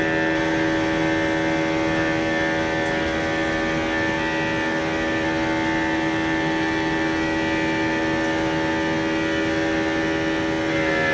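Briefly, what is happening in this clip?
Airbus A319 jet engine heard from inside the cabin on the climb-out: a steady whine of many tones over a rushing drone.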